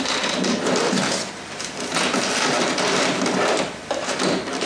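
Cardboard box scraping and rubbing as it is slid out of a 3D printer's enclosure, with a few light knocks along the way.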